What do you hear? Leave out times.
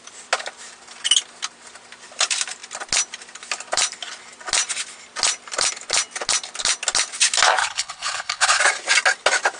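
Pallet-wood slats knocking and clacking together as they are handled and fitted onto a wooden crate.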